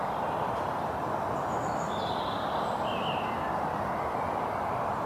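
Steady outdoor background noise with a few faint bird calls about two to three seconds in.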